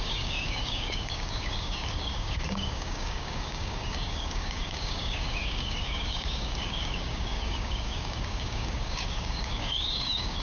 Ellend, Magyarország - Waterdrops from willows with cars passing
listening to waterdrops falling from willow trees in the morning, while two cars are passing by.